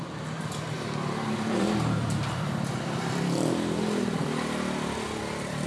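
An engine running, its pitch rising and falling as if being revved.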